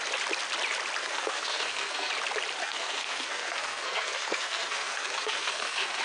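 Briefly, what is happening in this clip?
Running water: a steady, even rush with fine splashes.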